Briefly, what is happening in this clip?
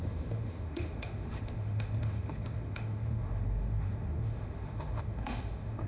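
Ceramic cups of soaked soybeans clinking and knocking against the natto maker's tray as they are lifted out and set back, a dozen or so scattered clinks, with some water trickling as the excess soaking water is drained off.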